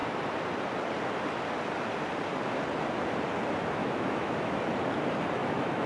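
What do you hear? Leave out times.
Ocean surf breaking on a sandy beach: a steady wash of noise that swells and eases gently.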